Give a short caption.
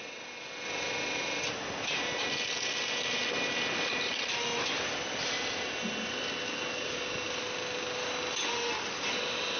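Swastik Machinery Works hydraulic concrete block making machine running: a steady hum from its hydraulic power pack, broken by occasional sharp metal clanks of the press and mould.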